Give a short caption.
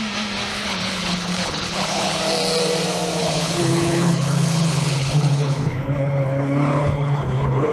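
Renault Clio R3 rally car's tuned 2.0-litre four-cylinder engine revving hard at speed, its pitch climbing and dropping back at gear changes.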